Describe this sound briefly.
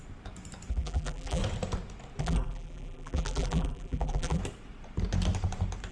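Typing on a computer keyboard.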